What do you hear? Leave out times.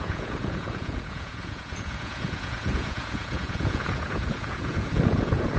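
Diesel engine of a Morooka MST800 tracked post driver running.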